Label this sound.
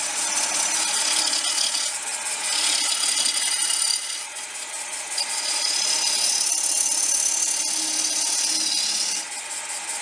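wood lathe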